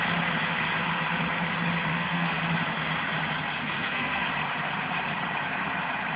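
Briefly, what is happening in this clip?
Massey Ferguson 4355 tractor running a SIP Tornado 80 forage harvester in a corn field, a steady engine and machinery hum.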